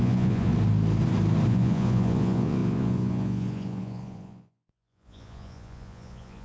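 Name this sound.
vehicle engine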